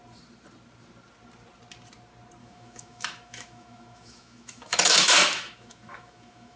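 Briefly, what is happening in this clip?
Hands working with tape at a countertop edge: a string of short rustles, clicks and quick rips of tape.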